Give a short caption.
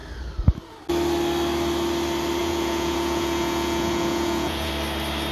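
Pressure washer motor and pump winding down as the trigger is released.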